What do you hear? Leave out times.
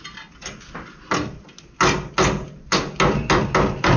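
Hand-tool and parts work on a car.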